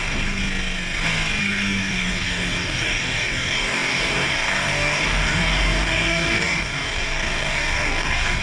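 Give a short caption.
Porsche Cayman race car's engine under hard acceleration, revs climbing and dropping sharply at each upshift, holding high for a long stretch.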